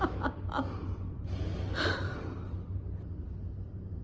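A woman's breathy, mostly silent laughter: a few short puffs of breath, then one louder breathy burst about two seconds in.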